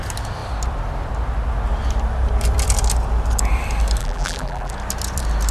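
Footsteps crunching and rustling through dry leaf litter and brush: irregular small crackles and snaps over a steady low rumble.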